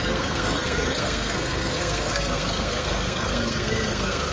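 SUV engines idling, a steady low running sound.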